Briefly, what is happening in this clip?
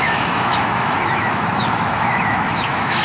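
Birds chirping outdoors: many short chirps over a steady background hiss.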